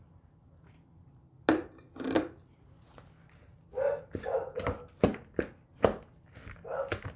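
Wooden spoon stirring and mashing a rice, split pea and herb filling in an enamel bowl. Two knocks come about one and a half seconds in, then from about halfway there is a quick run of knocks and scrapes, roughly three a second, as the spoon hits the bowl.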